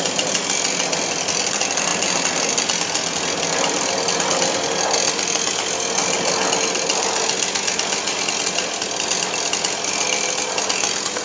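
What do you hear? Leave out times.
Two-stroke chainsaw idling steadily.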